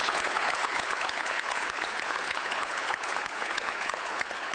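Audience applauding: many hands clapping together, slowly dying down.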